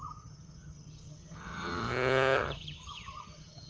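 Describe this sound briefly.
Recorded farm-animal sounds: cattle mooing several times, with small bird chirps in between.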